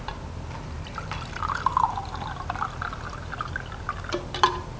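A drink poured from a pitcher into a glass mug, splashing steadily as it fills for about three seconds, with two sharp knocks near the end.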